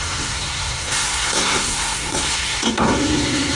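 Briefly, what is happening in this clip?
Chicken pieces frying in oil in a metal wok, a steady sizzle.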